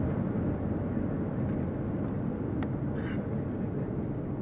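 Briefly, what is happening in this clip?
Cabin noise of an Airbus A330 rolling out after landing, heard from a window seat over the wing: a steady low rumble of engines and airflow that slowly dies away as the airliner decelerates on the runway.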